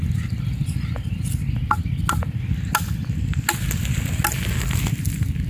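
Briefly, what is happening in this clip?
A bamboo pole striking freshwater snails against a brick to crack their shells.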